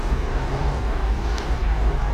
Cluj-Napoca, centre, backyard - Cluj-courtyard-ambient
Sound of the morning city center from the courtyard of Casa Municipala de Cultura